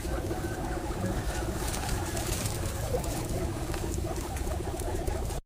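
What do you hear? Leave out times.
A group of guinea pigs squeaking and chittering, with scattered rustling and patter from their pen and a steady low pulsing hum beneath.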